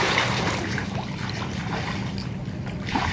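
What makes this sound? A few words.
pool water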